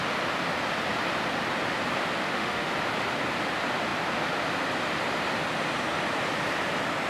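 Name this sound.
waterfall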